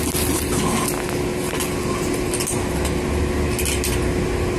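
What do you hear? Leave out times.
Cat eating from a small metal food tray.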